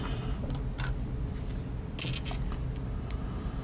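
A few faint, sharp clicks of plastic Lego pieces being handled and pressed together on a baseplate.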